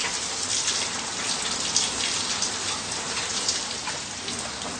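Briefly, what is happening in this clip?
Water splashing and dripping as a gutted fish is rinsed: a steady hiss of water broken by many small splashes.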